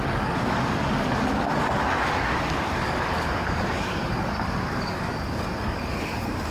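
Steady, faint outdoor background noise, an even hiss with a low hum, with two short clicks about one and a half seconds in.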